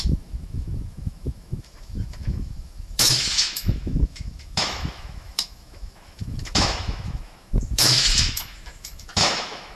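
Rifle shots on an outdoor range: about six reports of differing loudness, from a 6mm ARC rifle firing a three-shot group among other gunfire. The loudest shots, near three and a half and seven and a half seconds in, trail off in an echo.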